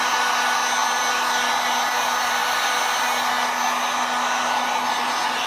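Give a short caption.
Heat gun blowing steadily with a constant motor hum, melting rubbed-on wax into the G1000 fabric of Fjallraven Keb trousers.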